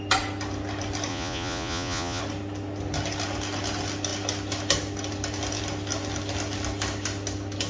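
Wire whisk clicking and scraping against the inside of a stainless steel saucepan as pastry cream is whisked on the hob: rapid, irregular ticks starting a moment in, over a faint steady hum.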